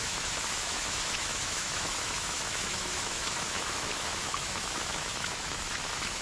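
Steady rain falling, an even hiss with a few scattered drops ticking close by.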